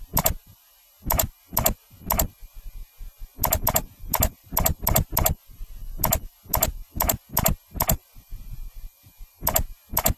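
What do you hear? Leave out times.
Computer mouse clicks, irregularly spaced, some in quick pairs like double-clicks.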